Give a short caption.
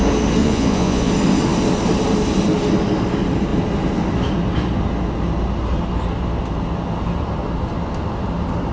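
Tokyo Metro 2000 series subway train running: a steady rumble of wheels on rail.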